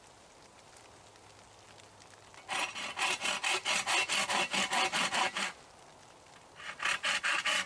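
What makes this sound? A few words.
hand saw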